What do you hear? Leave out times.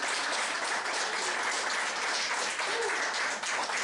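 Audience applauding steadily.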